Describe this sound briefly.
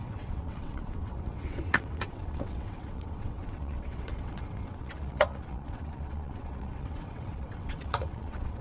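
Spark plug wire boots being handled and pushed down onto the plugs in the valve cover's plug wells: about a dozen short plastic clicks and snaps at irregular intervals.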